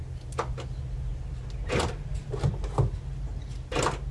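A series of clicks and clunks from a Holden Commodore VE driver's door lock and handle, ending in a louder low thump as the door is unlatched and opened.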